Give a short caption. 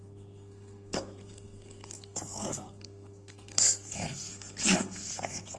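Pug puppy making short vocal sounds, about six scattered ones, while its ear is held and handled.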